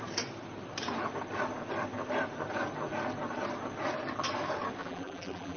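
Steel ladle stirring and scraping thick gram-flour batter around a nonstick pot, with a few sharp clinks of the ladle against the pot.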